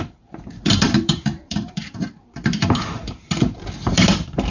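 Irregular clicks and knocks from the temperature-control probe of a Saladmaster electric skillet as it is set by hand.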